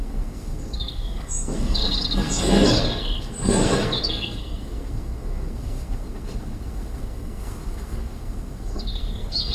A Robin in the backyard, evening ambience
(Sony PCM D50, DPA4060)
Köln, Deutschland